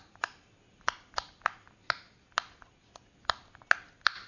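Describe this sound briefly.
Bubbles of a silicone pop-it fidget toy being pressed in by a finger one after another.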